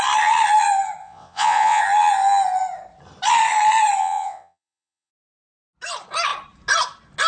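French bulldog howling three times, each howl about a second and a half long, then after a short pause giving five quick, short barks, about two a second.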